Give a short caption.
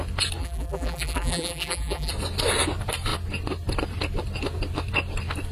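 Close-miked chewing and crunching of crispy fried chicken in a sticky spicy glaze: many irregular short crunches and wet mouth clicks, over a steady low hum.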